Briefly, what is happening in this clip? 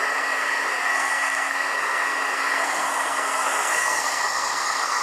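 Handheld hair dryer running steadily.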